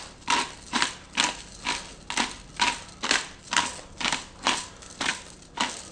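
Black peppercorn grinder being twisted, crunching peppercorns in even strokes about two a second.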